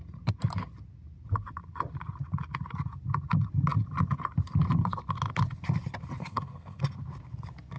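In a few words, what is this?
drill-driver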